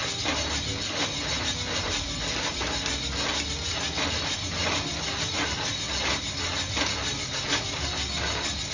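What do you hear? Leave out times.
Coffee beans tumbling and rattling inside a homemade stainless-steel drum roaster as the drum turns: a dense, steady run of small clicks over a continuous hiss.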